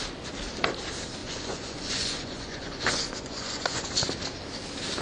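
Soft, irregular rustling with a few small clicks of handling, picked up close by a clip-on lapel microphone.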